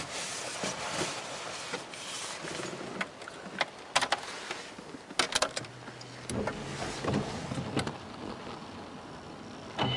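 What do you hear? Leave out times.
Sharp clicks of dashboard switches being operated in a 1999 Subaru Legacy's cabin, over rustling handling noise.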